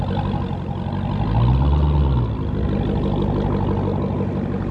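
Supercharged V8 of a Dodge Hellcat running hard while the car is swung around in a slide. The engine holds a steady heavy drone, with one rev that rises and falls back about two seconds in.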